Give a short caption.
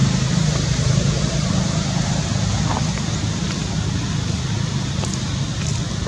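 Steady outdoor background noise: an even low rumble with a hiss above it.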